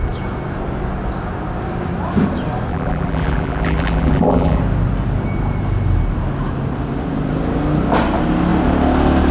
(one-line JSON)
{"title": "Zhongzheng Rd., 淡水區, New Taipei City - Entrance to traditional markets", "date": "2012-04-04 06:27:00", "description": "Entrance to traditional markets, Road around the corner, Discharge, Small alley, Traditional Market, Traffic Sound\nSony PCM D50", "latitude": "25.17", "longitude": "121.44", "altitude": "18", "timezone": "Asia/Taipei"}